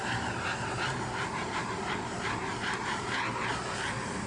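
Handheld blowtorch flame hissing steadily, with faint rhythmic swishes, as it is passed over a wet acrylic base coat to pop air bubbles.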